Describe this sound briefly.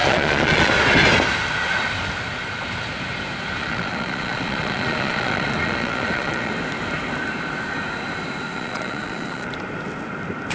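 EP20 electric locomotive and its passenger train passing at speed.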